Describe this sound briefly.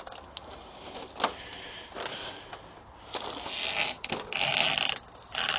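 Manual motorcycle tyre changer at work: scattered metallic clicks and knocks as the steel bar is set on the centre post.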